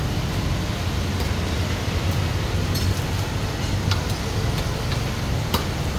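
Steady low rumble of street traffic, with about five sharp light clicks scattered through it as metal tongs knock against stainless steel bowls of pickled fruit.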